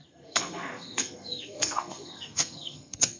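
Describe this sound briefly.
Grass being cut by hand.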